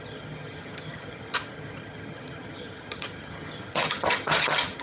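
Small hard-shell zippered earphone case handled in the hands: a faint click, then about four seconds in a quick run of five or six sharp clicks and taps.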